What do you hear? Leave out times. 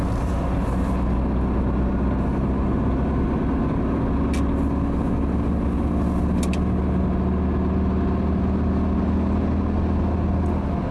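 Car cabin noise at motorway speed: a steady low rumble of tyres and engine heard from inside the car.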